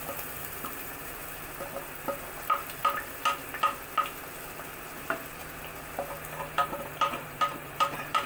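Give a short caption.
Curry leaves sizzling loudly in hot oil in an aluminium pressure cooker.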